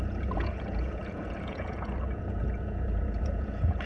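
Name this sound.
water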